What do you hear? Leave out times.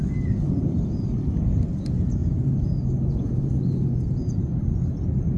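Steady low outdoor rumble.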